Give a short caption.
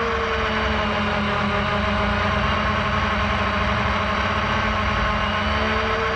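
DJI Phantom 1 quadcopter's electric motors and propellers whining in flight, heard up close from a camera mounted on the drone. The pitch drops and climbs back several times as it manoeuvres.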